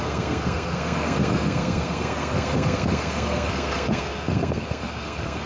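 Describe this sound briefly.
Hydraulic excavators' diesel engines running steadily, with irregular sharp clanks and knocks scattered throughout.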